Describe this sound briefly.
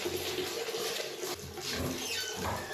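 Water running into a container for washing.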